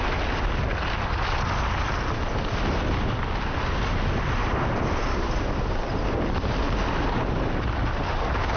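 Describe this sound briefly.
Wind buffeting the camera microphone at speed, mixed with skis carving and scraping over packed snow.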